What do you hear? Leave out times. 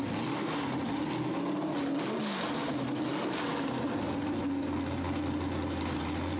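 Tractor's carbureted engine running steadily, its leaking carburetor needle and seat now fixed.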